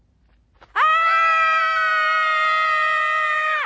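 A young girl's long, high-pitched scream, starting about a second in and held on one steady pitch for nearly three seconds before cutting off.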